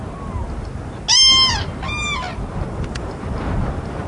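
Common cranes calling: two loud calls about half a second each, back to back a little over a second in, after a fainter call near the start. Wind rumbles on the microphone throughout.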